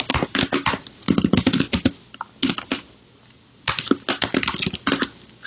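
Typing on a computer keyboard: quick irregular key clicks in bursts, with a pause of about a second midway.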